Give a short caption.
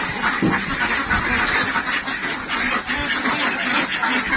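A large flock of domestic ducks quacking in their pen, a dense, continuous chatter of many birds at once.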